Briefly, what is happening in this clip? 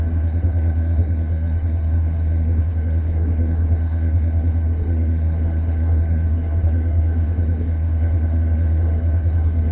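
Diesel engine of a stationary Korail Mugunghwa-ho train idling at a steady low drone, with a faint steady high whine above it.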